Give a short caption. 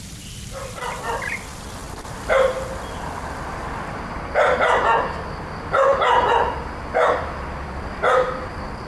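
Rain falling on water and surfaces as a steady hiss.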